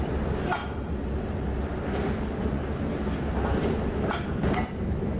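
A sledgehammer striking steel bars: several sharp, ringing metal clangs, a few seconds apart early on and then two in quick succession near the end. Under them runs the steady low hum of rolling-mill machinery.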